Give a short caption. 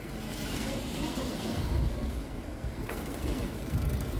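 Wind rumbling on the microphone of a moving bicycle, with traffic noise from a road alongside.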